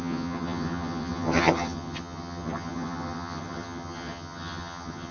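Footsteps through shallow water over wet, slimy stone, sloshing and splashing, with one sharper step a little under one and a half seconds in.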